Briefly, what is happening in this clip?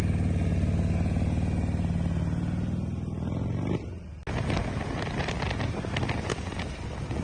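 Custom motorcycle engine revved in several quick blips.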